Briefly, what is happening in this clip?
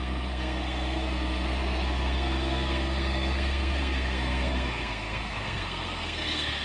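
Hino dump truck's diesel engine running hard under load.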